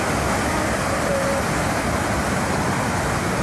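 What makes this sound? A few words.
waterfall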